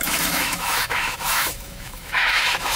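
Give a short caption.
Kitchen scouring pad scrubbing a wet slate clock case in repeated back-and-forth strokes, with short pauses between bursts of scrubbing.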